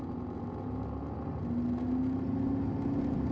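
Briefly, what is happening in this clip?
Caterpillar C13 ACERT diesel engine of an MCI D4500CL coach bus pulling away from idle.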